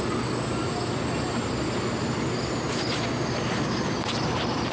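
Insects trilling steadily at a high pitch over a low background rumble, with a few sharp clicks in the last two seconds.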